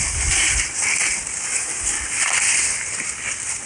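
A cow grazing Mombaça grass close up: two sharp tearing snaps as mouthfuls are bitten off, about a second in and again near the middle, over a rustling of the grass blades.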